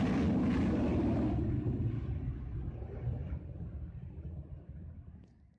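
Jet engine noise from a formation of Sukhoi Su-30 fighters passing overhead: loud at first, then fading steadily as the jets fly away from about one and a half seconds in, and cut off abruptly near the end.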